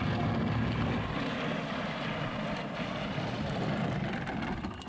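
12-volt Power Wheels Kawasaki KFX ride-on quad driving on asphalt: its hard plastic wheels rumble and grind on the rough surface over the hum of its electric drive motors, a loud steady noise.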